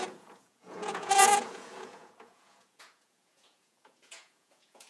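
Squeaking creak lasting about a second as corrugated stainless steel gas tubing (CSST) is pulled off its spool on a pipe axle, followed by a few light scuffs and footsteps.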